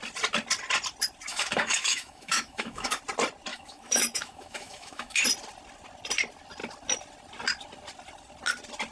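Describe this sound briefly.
Dishes being handled and stacked by hand.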